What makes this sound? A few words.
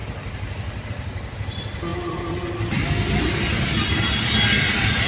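car interior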